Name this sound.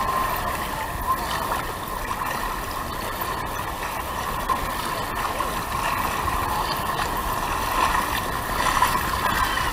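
water sloshing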